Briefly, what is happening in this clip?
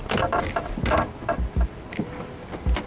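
A few irregular light clicks and knocks.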